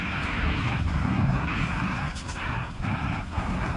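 Mountain bike tyres rolling fast over a rough gravel and rock trail, a continuous crunching hiss with rattles of the bike, under a heavy rumble of wind buffeting the helmet-mounted camera's microphone.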